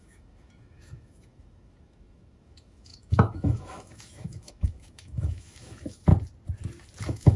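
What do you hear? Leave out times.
Hands pressing and gathering a soft, ghee-rich flour dough in a bowl, only binding it together rather than kneading: faint, irregular squishing and light knocks against the bowl.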